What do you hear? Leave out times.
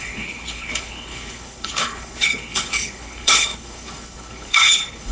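Metal cutlery clinking against dishes: a string of light clinks, growing louder and more frequent.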